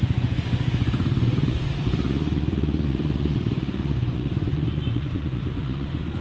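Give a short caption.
Street traffic of motorcycles and motorcycle-sidecar tricycles passing, a continuous low engine rumble.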